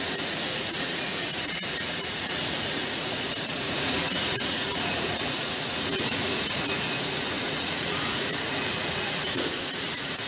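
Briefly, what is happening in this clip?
Tumblast shot blasting machine running: a loud, steady hiss over a low, steady machine hum.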